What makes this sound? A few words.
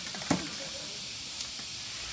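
ball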